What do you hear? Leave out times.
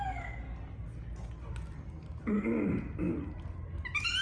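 Animal calls.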